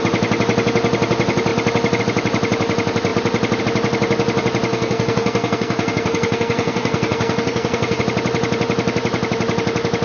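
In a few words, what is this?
tractor engine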